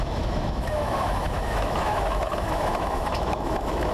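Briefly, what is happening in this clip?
A road vehicle's engine running while under way, with heavy wind rushing over a camera mounted on the bodywork; the engine note rises and falls with the revs.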